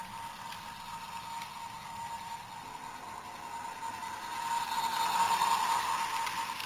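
Toy train's small electric motor whining steadily as it runs round a plastic track, with a few faint clicks. The whine grows louder as the train passes close by about four and a half to five and a half seconds in, then fades.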